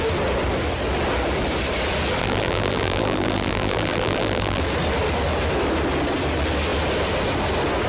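Covered hopper cars of a long freight train rolling past close by: a steady, loud rumble and rush of steel wheels on the rails.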